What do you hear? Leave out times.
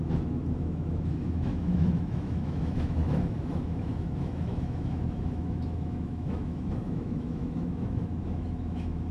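Street tram running, heard from on board as a steady hum and rumble of its motors and wheels.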